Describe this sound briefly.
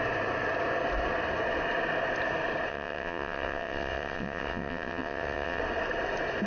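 Steady underwater ambience recorded on the seabed: a constant hum and hiss with a few short, low pops scattered through it.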